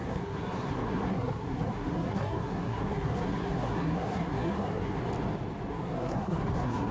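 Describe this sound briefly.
Steady road noise inside a moving car at highway speed: a low rumble of tyres and engine.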